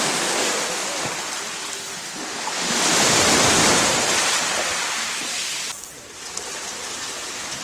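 Sea waves washing on the shore, swelling twice, then dropping suddenly to a softer steady surf about five and a half seconds in.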